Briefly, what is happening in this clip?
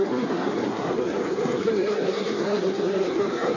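Late model stock cars' V8 racing engines running hard on a short oval track: a steady, loud blend of several engines whose pitch rises and falls as the cars lap.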